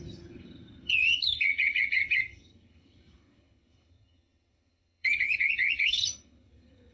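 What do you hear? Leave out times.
Orange-headed thrush singing.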